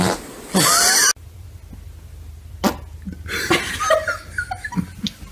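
Fart sounds: a short one, then a longer, louder one with a wavering pitch about half a second in that cuts off abruptly. Quieter scattered clicks follow.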